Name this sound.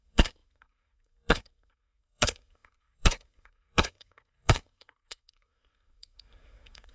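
gunfire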